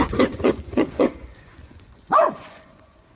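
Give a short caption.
Pig grunting in quick runs of short grunts, with a few sharp louder calls.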